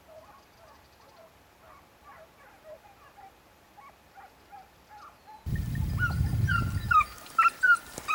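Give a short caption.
A pack of hunting hounds baying on a hare's trail.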